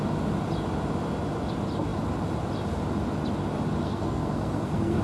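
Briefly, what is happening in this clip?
Outdoor ambience of steady road-traffic rumble.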